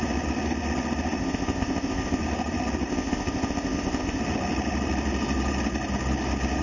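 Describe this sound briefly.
Midget race car engine heard on board, running hard at racing speed, loud and steady with no break.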